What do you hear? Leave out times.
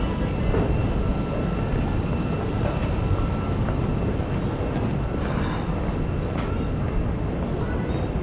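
Steady city street ambience: a continuous low rumble of traffic and urban noise, with a few faint steady tones and occasional light clicks.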